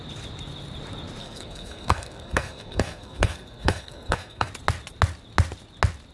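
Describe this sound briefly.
Machete chopping at a wooden stick.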